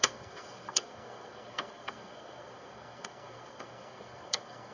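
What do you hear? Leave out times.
Metal pick clicking and scraping against sheet-metal bodywork as it probes a body drain hole: a few scattered sharp clicks.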